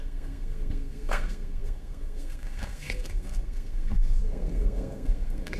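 Pokémon trading cards handled in the hands as a freshly opened pack is sorted: cards sliding and flicking against each other, with a couple of sharper rustles.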